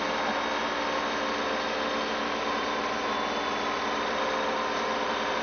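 The engine of a crane running steadily while it lifts a heavy load, a constant mechanical drone with a few steady tones in it.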